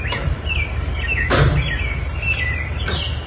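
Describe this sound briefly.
Small birds chirping, with many short high chirps coming one after another. A few light clicks and knocks sound as a plastic lid is put back on a peanut butter jar.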